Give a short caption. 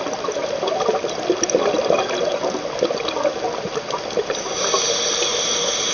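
Scuba regulator breathing heard underwater.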